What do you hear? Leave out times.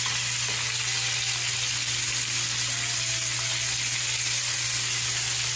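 Onions, green peppers and pieces of fried fish sizzling steadily in a nonstick frying pan as they are stirred. A wooden spatula knocks against the pan now and then, over a steady low hum.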